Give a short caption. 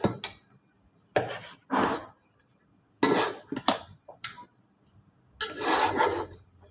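Metal potato masher knocking and scraping against the inside of a pot while mashing cooked taro, in irregular strokes with short pauses between them.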